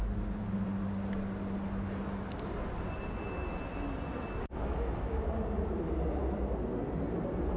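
Busy exhibition-hall ambience: a steady, dense din of crowd and hall noise with a low hum, broken by a sudden momentary dropout about four and a half seconds in.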